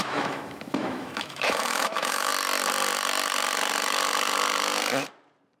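Cordless impact driver hammering a screw into a wooden board: a short burst at the start, then a steady run of about three and a half seconds that stops abruptly.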